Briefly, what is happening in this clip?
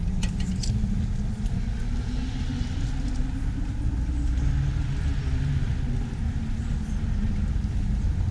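Clicks and knocks from an Ito En drinks vending machine being used.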